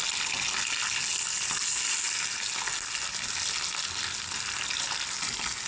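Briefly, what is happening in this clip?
Barramundi pieces frying in hot oil in a small wok, a steady bubbling sizzle, while a spatula turns the pieces.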